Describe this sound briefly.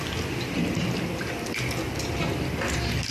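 Eating by hand: chewing and fingers mixing rice on a metal plate, heard as scattered short smacks and clicks.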